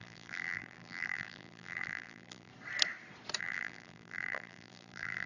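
A crow cawing over and over, about eight short hoarse caws evenly spaced under a second apart. A few sharp metallic clicks come around the middle, as the motorcycle's ignition key is handled.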